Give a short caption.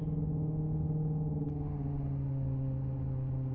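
Open-wheel race car's engine heard from the cockpit, running at a steady throttle with its note falling slowly as the revs drop.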